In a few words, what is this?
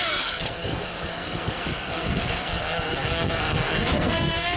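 RC car engine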